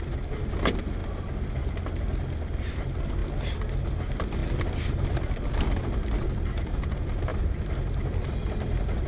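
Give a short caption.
Land Rover Defender 110 driving across rough, grassy ground, heard from inside the cab: a steady low engine and drivetrain drone, with scattered sharp knocks and clicks from the body over the bumps.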